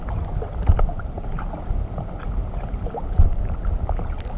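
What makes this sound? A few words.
kayak on water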